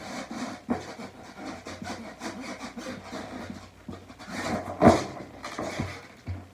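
Skateboard on carpet: shoes scuffing and rubbing on the deck, with wooden knocks as the board is popped and flipped. The loudest knock comes about five seconds in.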